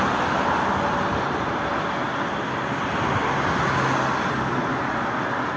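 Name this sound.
traffic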